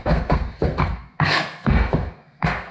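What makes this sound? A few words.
knife chopping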